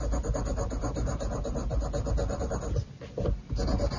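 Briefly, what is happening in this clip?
Coloured pencil shading on sketchbook paper: a steady, fine scratching of quick strokes, broken by a few short pauses as the pencil lifts.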